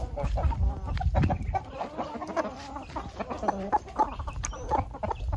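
Aseel chickens clucking, a run of short irregular calls.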